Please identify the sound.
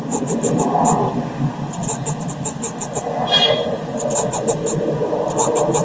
Barking Squirrel in the City
A very chatty squirrel in my backyard (apartment building backyard, surrounded by other buildings, cement ground, nearby street) in Los Angeles is trying to warn me and my cat to stay away from him.
He chirps, barks, shakes his tail at us and about half way through the recording does some angry threatening barks (after I dropped something... I cut that out).